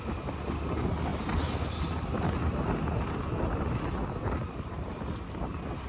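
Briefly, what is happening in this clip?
City street traffic: motor vehicles running and passing, with horns tooting now and then.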